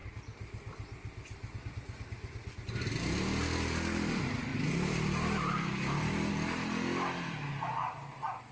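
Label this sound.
scooter engine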